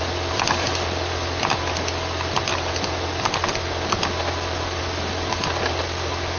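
Sparse single clicks from a computer's mouse and keyboard, roughly one a second, over a steady low electrical hum.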